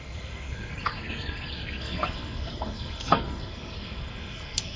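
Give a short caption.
Tree-stand straps being fastened around a tree trunk.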